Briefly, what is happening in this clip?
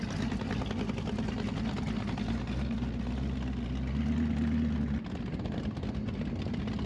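Boss Hoss V8 motorcycle engines running at a low, steady idle.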